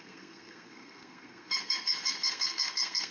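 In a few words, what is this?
squeaky toy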